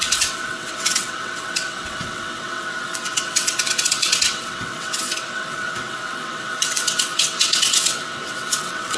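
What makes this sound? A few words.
knife cutting onion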